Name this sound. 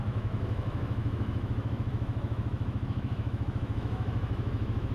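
motorcycle engine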